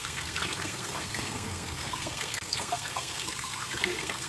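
Tap water running and splashing into a bowl of water in a sink as conch meat is rinsed by hand, a steady trickle with small scattered splashes.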